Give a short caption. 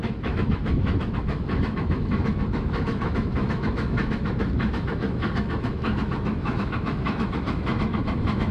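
Small narrow-gauge steam locomotive working along with its train, with a continuous exhaust and running noise.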